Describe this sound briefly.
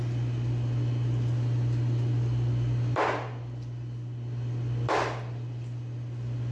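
Meat cleaver chopping raw meat on a thick plastic cutting board.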